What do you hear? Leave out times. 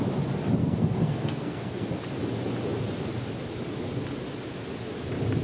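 Thunder rolling over steady rain.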